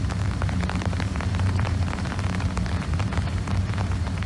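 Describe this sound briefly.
Freight train cars rolling past in the rain: a steady rumble with a low hum and a dense run of small clicks and clatter from wheels on the rails, mixed with the patter of rain.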